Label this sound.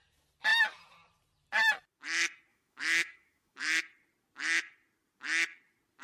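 waterfowl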